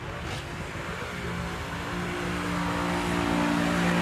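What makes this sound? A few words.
sports car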